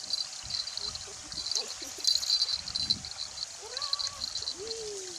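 Crickets chirping in a steady high trill, over the low wash of small waves breaking on the shore.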